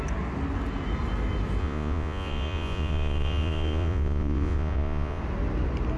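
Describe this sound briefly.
Street traffic: a steady low rumble, with a few short horn-like tones over it.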